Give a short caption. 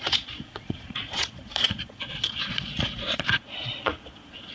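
Moluccan cockatoo crunching and tearing apart sugarcane with its beak: irregular sharp cracks and splintering snaps.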